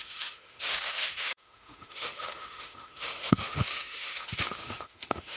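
Footsteps crunching and rustling through dry fallen leaves on a stony path, with a few short low thuds in the second half.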